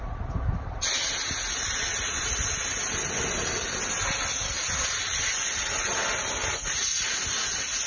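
Compressed-air blow gun hissing loudly and steadily, blowing coolant off freshly machined steel knife blanks. It starts abruptly about a second in and cuts off sharply near the end.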